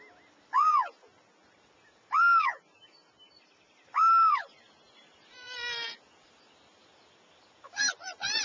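Loud bird-like calls: three separate calls, each rising and then falling in pitch, about a second and a half apart. They are followed by a buzzier call and, near the end, a quick run of chirps.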